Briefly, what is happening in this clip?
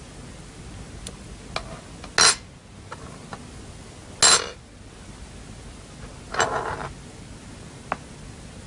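Hard objects clinking and knocking against a container.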